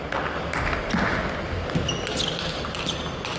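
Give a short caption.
Table tennis rally.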